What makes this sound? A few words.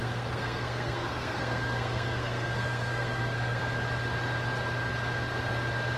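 kitchen hum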